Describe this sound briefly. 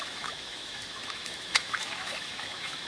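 Water lapping and light splashing as several monkeys swim and paddle about in a pool.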